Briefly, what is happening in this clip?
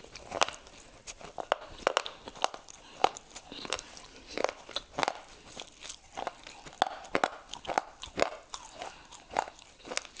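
Close-miked chewing and biting of brittle slate bar, a dense run of sharp, dry crunches with each bite and chew.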